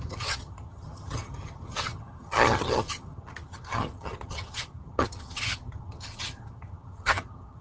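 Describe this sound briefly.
Steel pointing trowel scraping and tapping as hot lime mortar made with quicklime and sharp sand is cut off a hawk and pressed into brick joints, in short irregular strokes.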